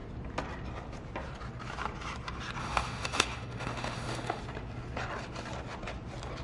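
Folded paper and card being handled: soft rustling and crinkling with scattered light clicks and taps, the sharpest click a little under three and a half seconds in.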